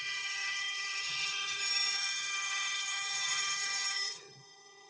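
A 6040 CNC router's spindle at 22000 rpm drives a 6 mm four-flute end mill through steel on a light 0.25 mm stepdown adaptive-clearing pass. It makes a loud, high-pitched cutting screech with steady whining tones, which drops away about four seconds in.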